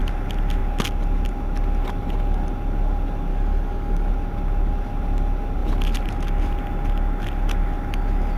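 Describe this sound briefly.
Irisbus Citelis 18 articulated bus idling at a stop, its engine running steadily with a constant high whine over it and a few light clicks.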